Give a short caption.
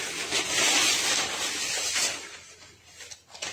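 Stiff handloom Katan Benarasi silk saree rustling and swishing as it is unfolded and shaken out by hand.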